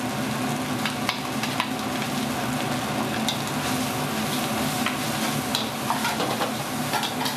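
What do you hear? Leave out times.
Chicken fried rice frying in a wok: a steady sizzle, with a metal spatula scraping and clacking against the wok many times over a steady low hum.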